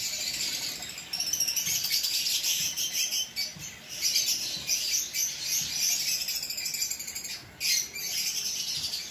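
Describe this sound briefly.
Many small aviary birds chirping and chattering together without a break, high-pitched.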